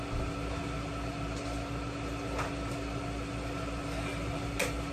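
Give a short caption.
Steady hum of a running kitchen appliance.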